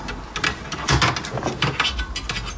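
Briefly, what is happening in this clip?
Irregular small clicks, taps and light metallic knocks from hands fitting the sheet-metal cover plate back over the RAM slots of an opened Dell OptiPlex 3011 all-in-one PC.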